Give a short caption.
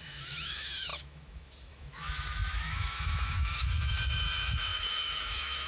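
Hydraulic RC excavator's pump whining, its pitch rising and falling and cutting in and out as the boom, arm and swing are worked, with a few low knocks along the way.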